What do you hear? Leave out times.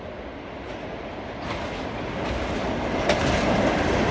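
West Coast Railway charter train passing through, its locomotive taken for a Class 47 diesel.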